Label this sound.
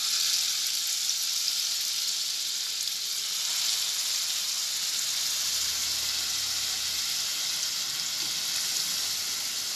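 frying chicken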